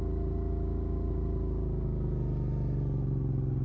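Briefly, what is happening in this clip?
1999 Suzuki SV650S 645 cc V-twin running through an Akrapovic full exhaust while riding. The engine note holds steady, dips.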